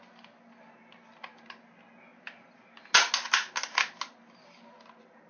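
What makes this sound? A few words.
BB pistol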